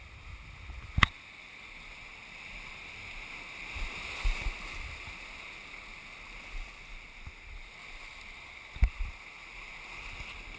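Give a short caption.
Ocean surf washing and splashing over rocks close by, with a few sharp knocks.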